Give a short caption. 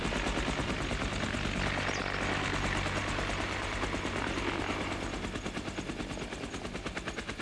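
Helicopter passing, a fast rotor chop over a steady low engine drone.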